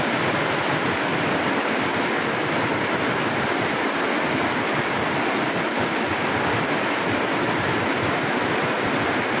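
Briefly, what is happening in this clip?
Heavy rain pouring steadily onto concrete and gravel ground, an even rushing hiss that never lets up.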